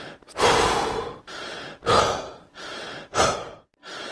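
A person breathing heavily and rhythmically, a louder, noisy breath alternating with a quieter one about every one and a half seconds.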